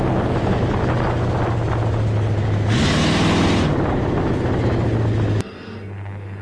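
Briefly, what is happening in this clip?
Dirt-track race car engine running hard at a steady pitch, heard largely from inside the car's cockpit.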